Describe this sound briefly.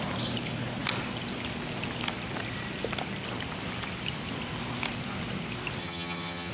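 Steady rain falling on a lake.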